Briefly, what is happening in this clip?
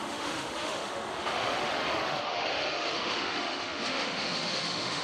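F-15 fighter jet engines running loud with a high whine as the jet comes in on approach.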